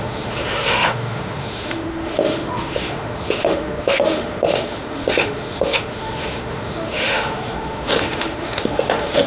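Wooden spatula scraping and knocking against a pan as thick gram-flour (besan) paste in ghee is stirred and roasted. Steady scraping broken by irregular sharp knocks, with a quick cluster of them near the end.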